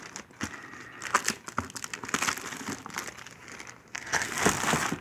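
Clear plastic wrap crinkling and crackling as it is worked off a box. The crackles come irregularly, with louder stretches about a second in and again past four seconds.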